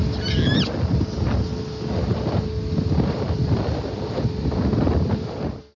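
Wind buffeting the microphone on a moving motorboat, with a steady hum under the gusty rush of wind and water. It cuts off suddenly about five and a half seconds in.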